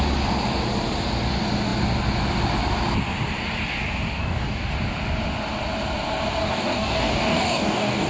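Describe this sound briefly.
Steady road traffic: tractor-trailers, a box truck and cars driving past on a wet street, engines running and tyres hissing on the wet pavement.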